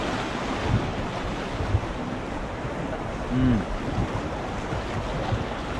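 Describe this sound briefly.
Whitewater of the Beas River rushing steadily around an inflatable raft, with wind on the microphone and paddles splashing in the water.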